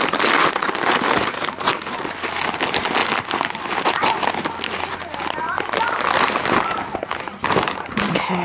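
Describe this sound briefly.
Christmas wrapping paper being torn open and crumpled as a present is unwrapped: continuous rustling and crinkling with many sharp crackles.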